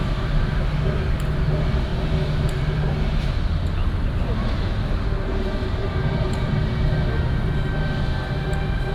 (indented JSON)
{
  "title": "Taipei Confucius Temple, Taiwan - In the square",
  "date": "2017-04-09 17:28:00",
  "description": "In the square, Traffic sound, sound of birds",
  "latitude": "25.07",
  "longitude": "121.52",
  "altitude": "7",
  "timezone": "Asia/Taipei"
}